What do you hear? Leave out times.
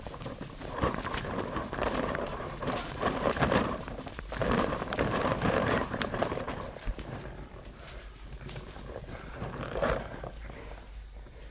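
A player scrambling through leaf litter and brush, with uneven footfalls, crunching and rustling, and hard breathing close to the microphone.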